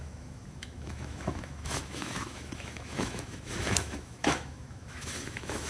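Rustling and scattered light knocks of a fabric bag being handled as things are pulled out of it.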